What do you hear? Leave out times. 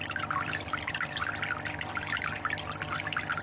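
Water trickling and splashing into a fish tank, a dense steady patter of small drops and bubbles, with a steady low hum underneath.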